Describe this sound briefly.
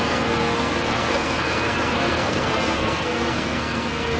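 Caterpillar 336F excavator's C9.3 diesel engine and hydraulics running steadily, a constant hum with tones that swell and fade as the machine works.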